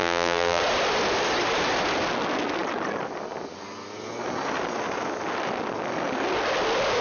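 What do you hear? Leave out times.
Wind rushing over the microphone of a moving motorcycle, a steady loud rush that covers the engine.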